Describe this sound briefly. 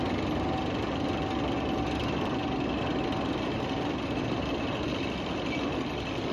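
Roller coaster chain lift running with a steady mechanical clatter as a loaded train climbs over the crest of the lift hill.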